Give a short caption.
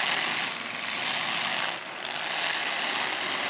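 Several demolition derby cars' engines running and revving hard together, with a few sharp hits along the way.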